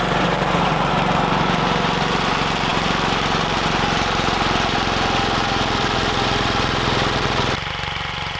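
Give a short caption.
Yanmar TC14 walk-behind tractor's single-cylinder diesel engine running steadily as the machine works the soil.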